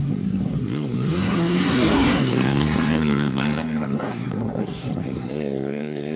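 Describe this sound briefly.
Motocross bike engine revving hard and dropping back over and over as it corners and accelerates on a dirt track.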